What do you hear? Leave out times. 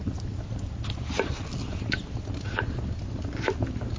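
Knife chopping a peeled potato into cubes on a wooden cutting board.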